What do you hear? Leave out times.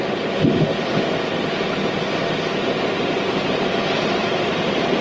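Steady rush of wind and sea noise aboard a sailboat underway, with a low, even drone underneath.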